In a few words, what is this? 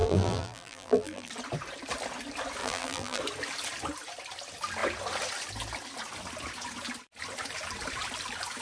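machete, water tap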